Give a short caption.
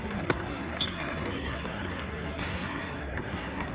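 Table tennis balls clicking off paddles and tables.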